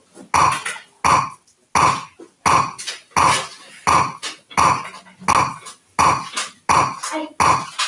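Metronome clicking steadily at about 86 beats a minute.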